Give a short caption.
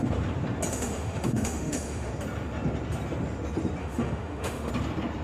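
Pakistan Railways passenger coaches rolling past, with their wheels clicking and knocking irregularly over the rail joints under a steady rumble.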